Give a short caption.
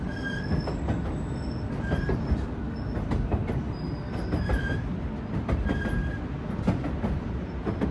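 Narrow-gauge passenger train running along the track: a steady rumble and rattling clatter of wheels on rail, with short high-pitched wheel squeals coming and going throughout.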